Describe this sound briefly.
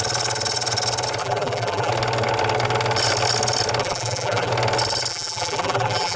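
Key-cutting machine running with a steady low hum while its rotating cutter cuts the lever steps into the bit of a barrel key. A higher metal-cutting sound comes and goes several times as the key is pressed against the cutter.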